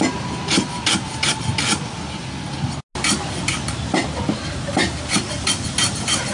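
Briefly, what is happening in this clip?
Knife blade slicing through lemongrass stalks onto a thick wooden chopping board.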